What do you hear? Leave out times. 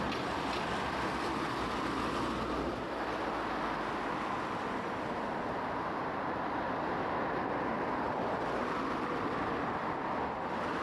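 Steady street traffic noise along a tramway, with trams and road vehicles passing.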